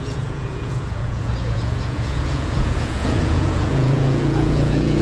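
Motor vehicle engine running with a steady low hum that grows louder about three seconds in.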